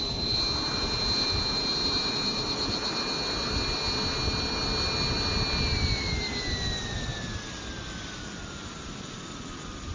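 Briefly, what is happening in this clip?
Wren 44i micro gas turbine in a T-Rex 700 radio-controlled helicopter: a steady high turbine whine with rotor noise as the helicopter comes down and lands.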